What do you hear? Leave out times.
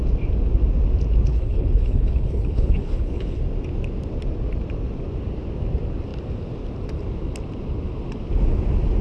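Wind buffeting the microphone.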